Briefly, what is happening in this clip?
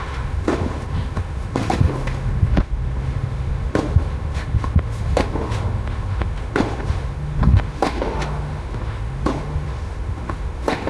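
Tennis rally on a clay court.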